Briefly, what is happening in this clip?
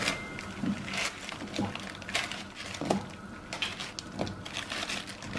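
Instant noodle packets being handled.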